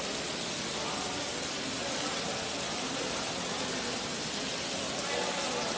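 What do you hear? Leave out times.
A steady, unbroken rush of water from heavy rainwater flooding in, with faint voices underneath.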